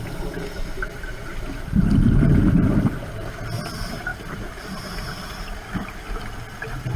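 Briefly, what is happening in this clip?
Scuba diver breathing through a regulator underwater: a short hiss on each inhale.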